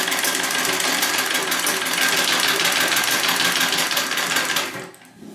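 Singer 66 treadle sewing machine stitching at a fast, even rate, the needle bar and mechanism clattering steadily, then stopping about four and a half seconds in.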